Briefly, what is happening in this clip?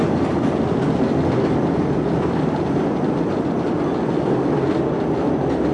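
Train running steadily through a tunnel, heard from aboard: a continuous loud rumble and rattle of wheels on rails, closed in by the tunnel walls.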